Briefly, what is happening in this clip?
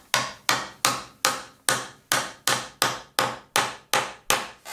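A hand tool worked back and forth against a wooden table leg, cutting wood.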